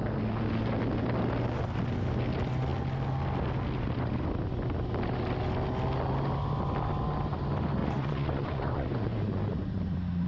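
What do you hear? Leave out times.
Suzuki GSX-R1000's inline-four engine heard from onboard under heavy wind noise.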